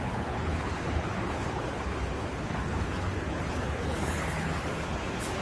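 Steady low rumble of city traffic, with a short high hiss about three and a half seconds in and a faint click near the end.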